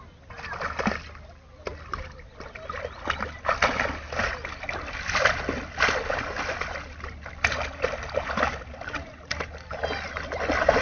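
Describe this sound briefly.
A dog splashing in shallow water, pawing and slapping at the surface with its front paws in quick, uneven strokes.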